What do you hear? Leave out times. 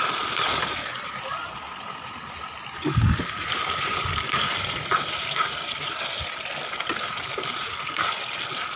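Chicken and potato curry bubbling and sizzling in a kadai while a spoon stirs it, scraping and knocking against the pan in many short clicks. A faint steady tone runs underneath.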